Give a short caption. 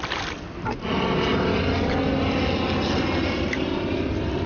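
A short splash as a released flathead drops into the water.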